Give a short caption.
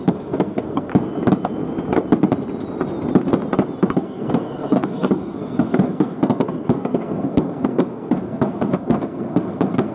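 Fireworks display.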